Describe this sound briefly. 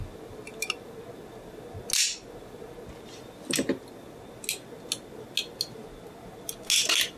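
Irregular sharp snaps and clicks of PLA support material being pried and broken off a 3D-printed part with needle-nose pliers.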